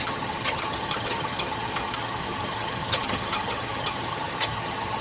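Front-panel push buttons of a Midland 28 CB radio clicking in a quick, irregular run of faint presses as the set is switched from the UK FM channels to CEPT channel 31 FM.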